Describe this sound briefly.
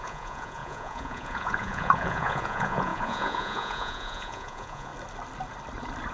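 Scuba diver's regulator breathing underwater.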